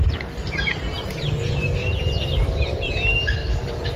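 Small birds chirping and calling in many short, quick notes, over a faint steady hum.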